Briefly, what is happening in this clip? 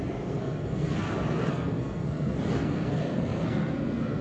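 Jet airliner's engines spooling up to takeoff power.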